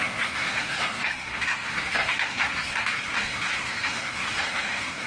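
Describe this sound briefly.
Heavy rain falling on bare dirt and foliage: a loud, steady hiss broken by many sharp little hits.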